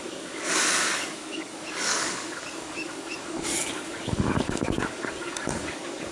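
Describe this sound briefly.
Chukar partridge calling: a few raspy bursts.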